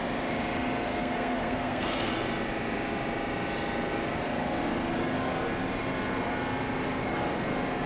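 R46 subway train coming to a stop at the platform, with a steady electrical whine over a rumble and a short hiss about one and a half seconds in.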